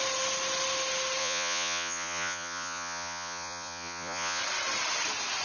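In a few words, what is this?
electric drill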